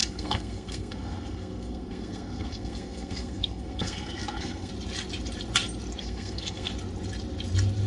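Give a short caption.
Soft, faint wet squishing and tearing of tender smoked pork shoulder being pulled apart by gloved hands, with scattered small ticks over a low steady hum.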